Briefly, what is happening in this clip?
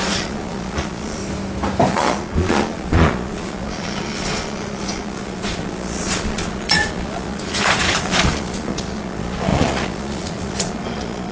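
Scattered light clicks and knocks.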